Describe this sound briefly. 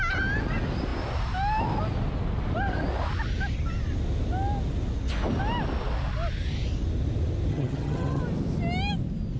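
Strong wind rushing over the microphone as a tandem paraglider swings through acrobatic 'roller coaster' manoeuvres, with a woman screaming and shrieking in many short cries throughout.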